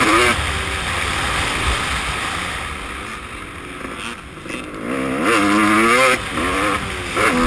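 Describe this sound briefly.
Motocross bike engine, heard close from the rider's helmet, revving up and falling back again and again as the rider accelerates, shifts and rolls off around the track. It has several loud surges.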